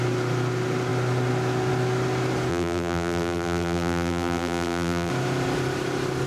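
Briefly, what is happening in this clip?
An engine running steadily at idle, a low hum with steadier higher tones above it.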